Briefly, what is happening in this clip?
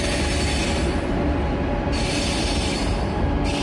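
A KTX high-speed train pulling into the station with a low rumble and hum.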